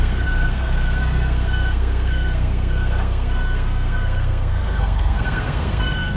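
Diesel engines of a convoy of XCMG single-drum road rollers driving past: a steady low rumble, with a thin high whine that comes and goes over it.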